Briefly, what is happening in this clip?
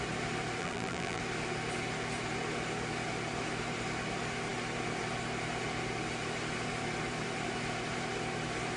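Electric fireplace running: a steady, faint motor-and-fan hum over an even hiss, with no crackle of burning wood.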